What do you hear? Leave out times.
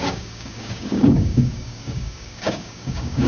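A few dull, hollow knocks and thumps as the boat's L-seat base is shifted and pressed into place under the lifted dash.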